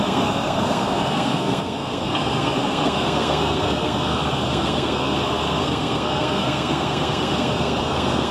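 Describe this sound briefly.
Steady rushing street noise from a line of parked hybrid transit buses idling, with wind on the microphone.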